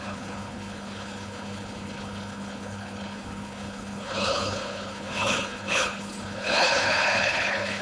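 A woman yawning audibly to a puppy in a contagious-yawn test: a few short breathy gasps about halfway through, then a longer yawning breath near the end, over a faint steady electrical hum.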